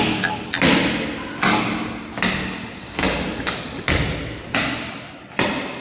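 Slow, even percussive hits, a little more than one a second, each dying away before the next.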